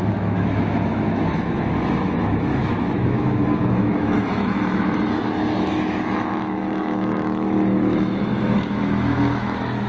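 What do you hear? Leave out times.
Several dirt-track race trucks running at speed around an oval. Their engines swell as the pack passes and fade as it goes around, several times over.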